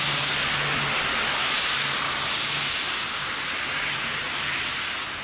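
Steady city street ambience: a hiss of traffic, with a faint low engine hum that comes and goes.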